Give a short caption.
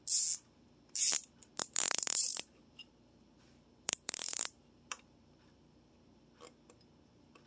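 Scattered sharp clicks and short metallic rattles and scrapes from small hardware and hand tools being handled while fitting a bicycle bottle holder.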